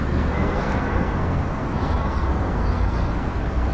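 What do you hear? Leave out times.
Outdoor background noise: a steady low rumble with short, high chirps scattered through it.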